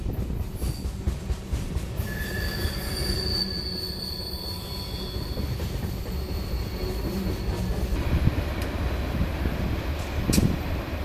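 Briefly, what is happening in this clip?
Freight cars rolling past close by, their wheels rumbling on the rails.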